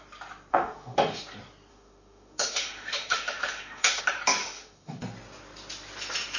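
Metal teaspoon clinking against a ceramic mug, with knocks as the mug and a drinks can are set down on a wooden table. Two sharp knocks about half a second in, then a quick run of clinks for about two seconds, and a few more later.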